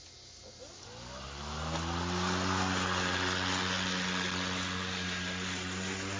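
Hart 20-inch 40-volt brushless battery push mower starting up about half a second in, its motor and blade spinning up with a rising whine, then running at a steady pitch while cutting grass.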